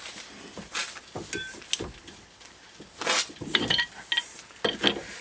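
A pipe wrench clanks on a hitch ball's steel nut as it is lifted off and re-seated for another turn, while an adjustable wrench holds the shank from below. The sound is a string of metal clicks and knocks, a few ringing briefly, with a short scrape about two and a half seconds in.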